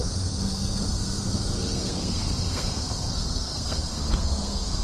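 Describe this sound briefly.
Steady high-pitched chorus of insects with a low wind rumble on the microphone.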